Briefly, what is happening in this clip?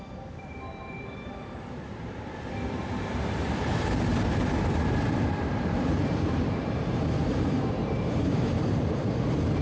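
A JR Freight EF210 'Momotaro' electric locomotive and its long train of container wagons running through the station.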